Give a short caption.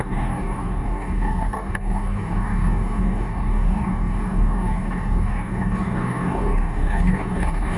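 Land Rover off-road racer's V8 engine running hard over rough ground, revs rising and falling again and again as it accelerates and eases off.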